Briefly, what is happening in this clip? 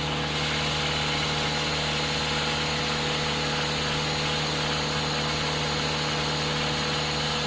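A motor or engine running at a steady speed, one constant drone that holds the same pitch throughout.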